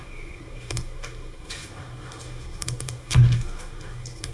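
Scattered short clicks of a computer mouse, with one much louder knock about three and a half seconds in.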